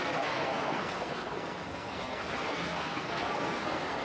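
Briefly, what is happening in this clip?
Harbour tugboat passing close by: rushing water and wind noise that swell several times.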